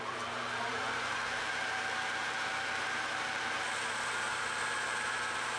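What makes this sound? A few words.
metal lathe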